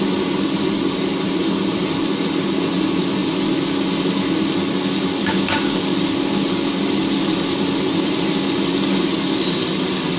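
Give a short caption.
Sliced green chilies and meat sizzling steadily in a wok on an induction cooktop, over a steady low hum.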